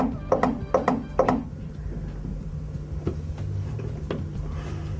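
Chest compressions on a CPR training manikin: a fast, even run of clicks, about three a second, that stops a little under one and a half seconds in. Faint soft puffs follow as rescue breaths are blown through a pocket mask into the manikin.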